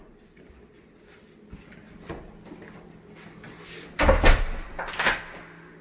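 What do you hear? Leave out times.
Residential garage door opener running as the overhead door closes.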